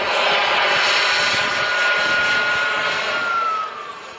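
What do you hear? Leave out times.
Radio-controlled model jet's engine running at speed overhead, a steady high whine whose pitch wavers as the jet manoeuvres.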